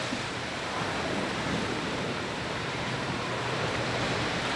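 Sea surf washing onto a sandy, rocky beach: a steady rushing noise, with some wind on the microphone.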